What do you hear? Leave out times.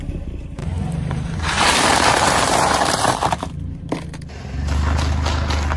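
A car tyre rolling slowly over brittle food, crunching and crackling it flat: wafer ice cream cones and dry spiral pasta. There are three bouts of crunching.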